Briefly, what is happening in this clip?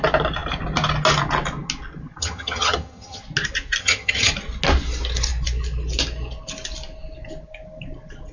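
Trading cards being handled: scattered light clicks and soft rustles.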